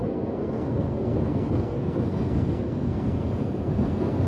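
MTA R62 subway train running along the track, heard from on board: a steady, loud noise of wheels on rail.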